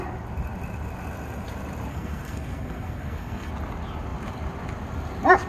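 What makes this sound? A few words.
dog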